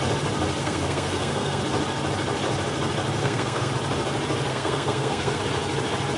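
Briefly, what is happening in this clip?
A motor or engine running steadily with a constant low hum that does not change.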